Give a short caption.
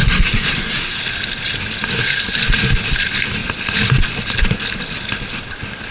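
Mountain bike descending a dirt downhill trail, heard from a camera on the bike or rider.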